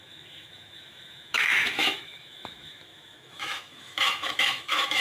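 A steel spoon scraping and stirring sesame seeds around a dry metal kadai, in quick repeated strokes from about four seconds in: dry-roasting the seeds. A loud metallic clatter about one and a half seconds in.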